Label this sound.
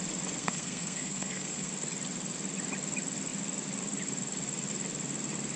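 fishing reel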